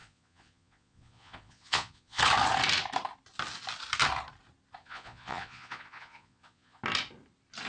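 Stiff clear plastic blister packaging being cut and pulled apart, crackling and crunching in irregular bursts. The loudest run of crackling is about two to four seconds in, with two more sharp crackles near the end.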